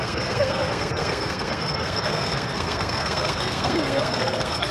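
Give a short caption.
Outdoor amusement-park ambience beside a wooden roller coaster: steady low noise with a constant thin high whine.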